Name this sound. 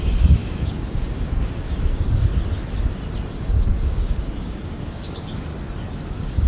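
wind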